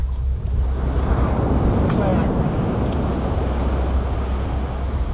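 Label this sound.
surf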